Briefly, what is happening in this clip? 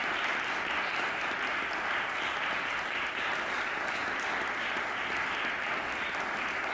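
Audience applauding.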